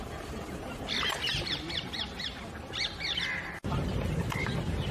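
Birds chirping in two clusters of short, quick falling notes, with a sharp click about a second in and another about four seconds in.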